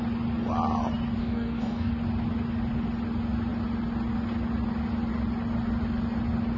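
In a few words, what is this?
vehicle engine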